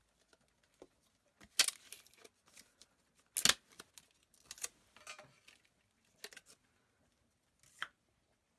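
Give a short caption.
Plastic packaging and a plastic tub of Bobble Bitz crunchy molding compound being handled and opened: a string of sharp clicks and cracks.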